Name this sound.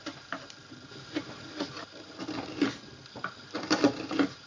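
mallet and chisel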